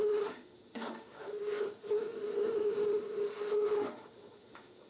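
Hand plane shaving along the edge of a wooden board: three scraping strokes, the last and longest about two seconds, each with a steady hum running under the scrape, then a pause about four seconds in.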